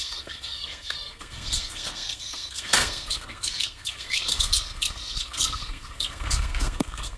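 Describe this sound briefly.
Many small aviary finches chirping and twittering together, with fluttering wingbeats and sharp clicks among them and a few low rumbles.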